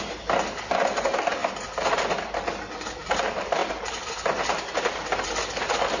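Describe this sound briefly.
Tube ice machine harvesting: freshly cut ice tubes clatter out of the chute into a plastic basin over the machine's running noise.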